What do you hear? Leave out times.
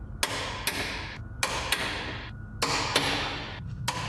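Click-type torque wrench breaking with sharp metallic clicks as rear subframe bolts are tightened to 47 ft-lb.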